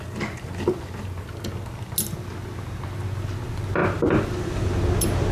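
Small metal clicks and taps from a Stihl 036 chainsaw carburetor being taken apart with a screwdriver, with two sharp knocks close together about four seconds in as the carburetor body is handled. A low rumble builds near the end.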